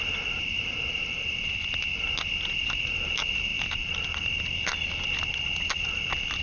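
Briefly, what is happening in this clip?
A steady high insect trill, with scattered sharp clicks and creaks as a pocket-knife awl is twisted back and forth to bore a hole through a wooden stick.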